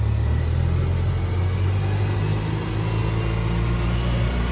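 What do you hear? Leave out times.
Small vehicle engine running while driving along a dirt track, its low hum stepping up and down in pitch with the throttle.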